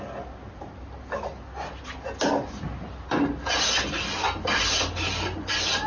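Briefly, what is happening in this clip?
Workbench leg vise being worked by hand: its wooden handle turns the steel screw to move the wooden chop, with scraping and rubbing of wood and screw and sharp knocks, several in quick succession early on and dense rubbing later.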